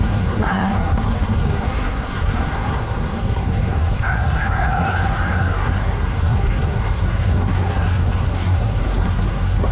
La Vy des Pierres, Leschaux, France - près du poulailler
Col de Leschaux, l'angelus sonne près d'un poulailler .
France métropolitaine, France, 17 July 2021